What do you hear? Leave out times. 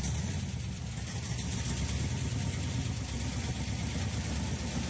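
A 400 hp 1972 Chevrolet Nova's engine idling, loud and steady.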